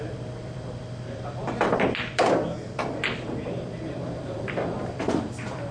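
Pool shot: the cue tip striking the cue ball about one and a half seconds in, followed by sharp ball-on-ball clicks and knocks as the red object ball is driven into a pocket, the loudest click about half a second after the first. A few softer knocks follow near the end.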